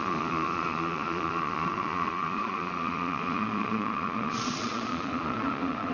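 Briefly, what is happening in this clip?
Alstom NS-93 rubber-tyred metro train running through the station, with an electric whine that glides up and down in pitch over a steady rumble.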